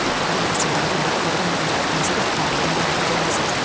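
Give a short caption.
Steady rain-like water noise serving as a subliminal's masking track: an even hiss with faint crackling drops scattered through it.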